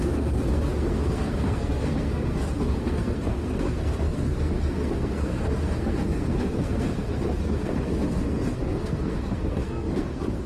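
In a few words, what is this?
passenger train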